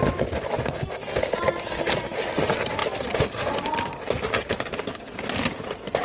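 Hurried footsteps and knocking, rubbing handling noise from a handheld camera being carried, with faint voices in the background.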